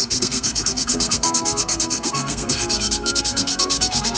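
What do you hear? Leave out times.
Tip of a water-filled magic pen scrubbed rapidly back and forth on a paint-with-water paper page, a fast, steady scratching of felt on paper.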